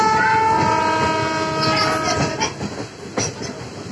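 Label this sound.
train horn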